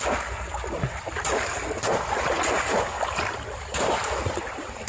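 Shallow floodwater splashing as bamboo polo cone traps are plunged down into it again and again, a sharp splash every second or so over the swirl of stirred water.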